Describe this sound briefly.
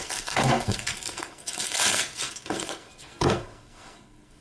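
Football trading cards being handled and shuffled on a desk.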